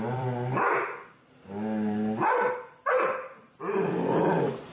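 Dog growling and barking, probably at the robot vacuum it is facing. It goes in three or four rounds: a low held growl rises into a sharp bark, with short gaps between.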